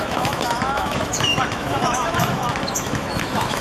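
Players' voices calling across a football pitch, mixed with scattered short thuds from the ball being kicked and players' feet.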